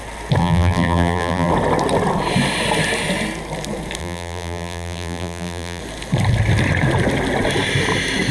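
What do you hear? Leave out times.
Scuba regulator breathing underwater.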